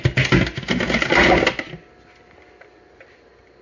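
A loose block of ice knocking and rattling inside an upside-down plastic container, then sliding out and dropping into a water jug with a loud plop a little under two seconds in.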